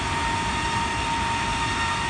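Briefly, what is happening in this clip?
Rolls-Royce Trent 895 three-shaft turbofan on a Boeing 777 running on the ground: a loud, steady rush with a high fan whine on top.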